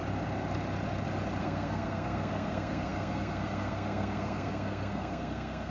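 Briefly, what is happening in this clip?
A tractor engine running steadily while it strains to pull a boat trailer up a ramp, held back by a hull full of water.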